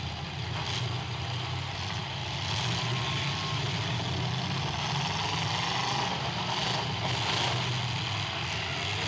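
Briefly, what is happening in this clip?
Demolition derby cars' V8 engines running and revving, with metal-on-metal crashes as the cars ram one another several times.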